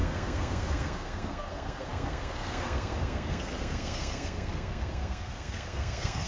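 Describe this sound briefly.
Wind buffeting the microphone in gusts, over the steady wash of choppy lake waves.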